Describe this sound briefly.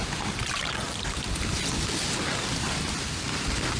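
Water dripping and trickling from a handful of azolla water fern lifted out of its pond, with scattered small patters.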